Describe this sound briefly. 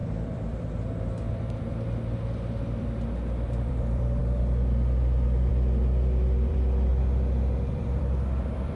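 Passenger train running, heard from inside the carriage.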